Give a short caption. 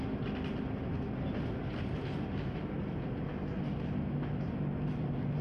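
Interior sound of a ZiU-682G-012 trolleybus under way.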